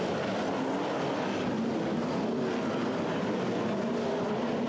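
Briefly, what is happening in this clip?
A pack of sprint cars racing on a dirt oval, many engines running at once, their overlapping notes wavering up and down as the cars lap the track.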